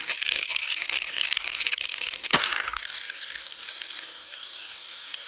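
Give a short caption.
Underwater sound picked up by a GoPro in its waterproof case.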